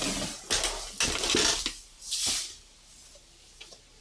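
A few light knocks and clatters of hard objects being moved about on a work table, the loudest about one and a half seconds in, then a brief soft rustle.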